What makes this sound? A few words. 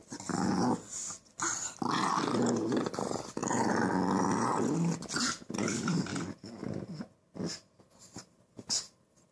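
dog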